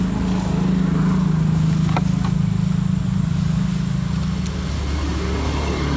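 A motor vehicle's engine running steadily close by, its hum dropping lower about four seconds in. A couple of light clicks about two seconds in.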